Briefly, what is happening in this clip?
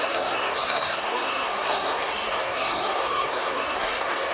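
Insects in the grass chirping in a steady high-pitched drone, over the faint steady whine of a distant Boeing 757-300's jet engines at taxi power.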